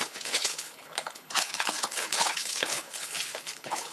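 Clear plastic shrink-wrap being torn off a sealed trading-card box and crumpled by hand: a busy, irregular crinkling and crackling.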